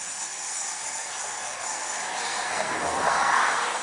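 Zebco spincast reel's drag slipping as line is pulled out, a buzz that swells to a peak about three seconds in and then eases: the drag is set too loose. Insects chirp faintly throughout.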